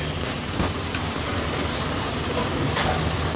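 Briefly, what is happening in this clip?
Handling noise from a workbench: a few sharp clicks and light knocks.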